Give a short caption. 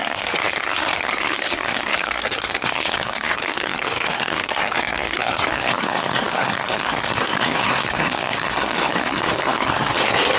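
Rain falling hard on a tent, heard from inside the tent.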